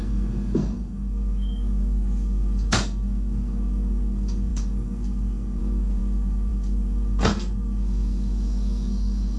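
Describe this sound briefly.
VIRM double-deck electric train humming steadily at standstill, with a few sharp clicks now and then.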